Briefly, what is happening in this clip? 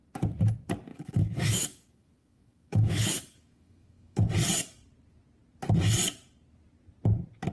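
Wrenwane pull-through knife sharpener's coarse tungsten-carbide rods scraping a steel kitchen knife blade drawn through them in one direction.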